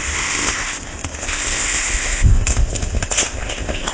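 Light splashing and dabbling of black swans' bills in shallow pond water as koi crowd up to them, heard as scattered small clicks and splashes. Under it is a steady outdoor hiss and a low rumble on the microphone that grows louder in the second half.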